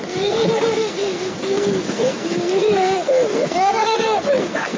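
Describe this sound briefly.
A sled sliding down a snowy slope: a steady rushing hiss of the sled on snow and wind on the phone's microphone. Over it a small child calls out again and again in high, gliding squeals and chatter.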